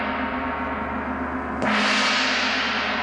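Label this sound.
gong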